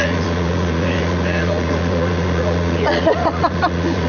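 A sailboat's auxiliary engine running steadily while motoring under way, a constant low drone, with talk starting over it about three seconds in.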